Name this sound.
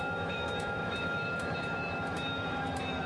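diesel locomotive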